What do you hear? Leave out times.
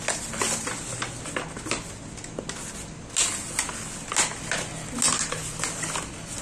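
A sheet of origami paper crinkling and crackling as it is creased and folded by hand, in irregular crisp crackles.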